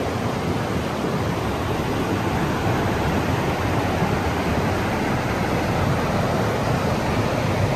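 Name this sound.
river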